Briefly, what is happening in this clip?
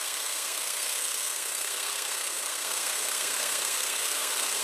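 Small gasoline engine of a portable bandsaw mill running steadily under load as the band blade cuts through a log, over a constant hiss.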